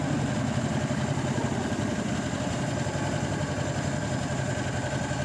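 Small boat motor running steadily, driving a wooden longboat along a river.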